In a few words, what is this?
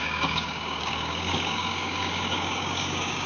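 tractor engine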